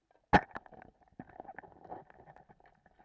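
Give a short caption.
A speargun fired underwater.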